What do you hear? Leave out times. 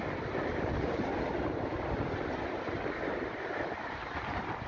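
Freight train carrying lorry semi-trailers running through the station close by without stopping: a steady, loud noise of wheels and wagons on the rails.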